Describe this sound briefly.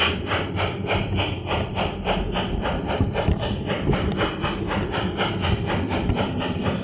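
LGB G-gauge model of a Saxon IV K narrow-gauge steam locomotive running, its sound module giving a steam chuff that quickens as the engine gathers speed.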